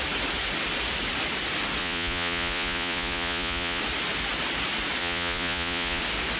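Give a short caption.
Water pouring steadily over a low concrete dam spillway and splashing into the pool below, a dense, even rush.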